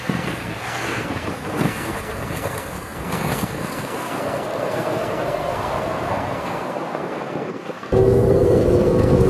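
Wind rushing over the microphone with a Cummins diesel Ram 2500 pickup running through snow faintly beneath it. About seven and a half seconds in it cuts abruptly to the much louder, steady drone of the truck's engine heard from inside the cab.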